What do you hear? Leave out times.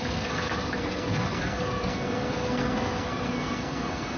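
Hydraulic OCC (waste cardboard) baler running: a steady machine hum from its hydraulic power unit, with a whine that comes and goes.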